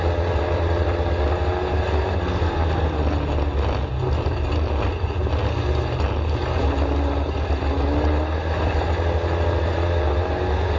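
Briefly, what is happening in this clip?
In-car sound of a VW Scirocco four-cylinder dirt-track race car at racing speed, the engine note rising and falling several times as it accelerates and backs off around the oval, over a heavy constant low rumble.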